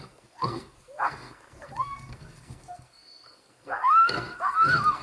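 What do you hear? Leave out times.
Sled dogs yelping and whining in short, sharply rising calls.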